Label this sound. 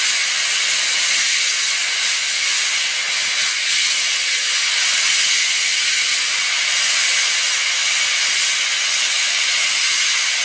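steam locomotive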